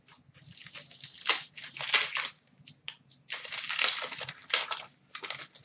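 Wrapper of an Upper Deck hockey card pack crinkling and tearing as it is ripped open, in two stretches of rustling, one about half a second in and one around three and a half seconds in.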